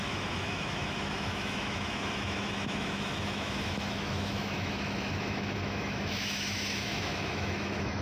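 Bus terminal din: diesel city buses idling with a steady low engine hum over a constant rush of noise from rain and traffic, with two light knocks and a short burst of hiss about six seconds in.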